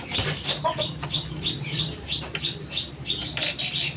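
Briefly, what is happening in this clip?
Metal clinks and rattles as the cam chain of a Honda Supra X engine is worked loose and pulled out by hand and with a screwdriver.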